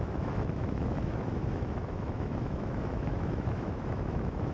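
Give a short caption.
Car driving along a gravel road: a steady rumble of tyre and road noise with wind on the microphone, even throughout.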